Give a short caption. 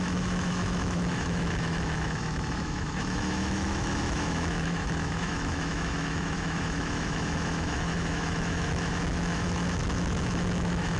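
Motorcycle engine running under way at road speed, its tone shifting with throttle and gear changes through the bends, mixed with wind noise on the bike-mounted microphone.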